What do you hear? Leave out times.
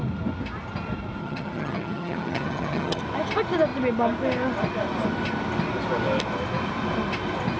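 Metra commuter train heard from inside its cab car while rolling along the track: a steady running rumble with a level high whine and scattered sharp clicks from the wheels and rails, with indistinct voices in the background.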